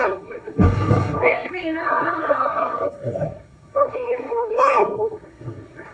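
A woman's high-pitched voice exclaiming and wailing with sweeping rise-and-fall pitch, too emotional for clear words. A short burst of noise comes about half a second in.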